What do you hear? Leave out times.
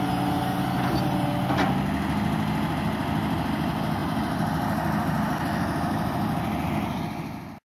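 Hitachi EX200 long-reach excavator's diesel engine running steadily as the machine works.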